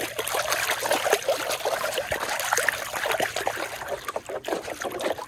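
Water splashing and trickling as hands rinse a plastic cutting board in shallow river water: a continuous run of small, close splashes.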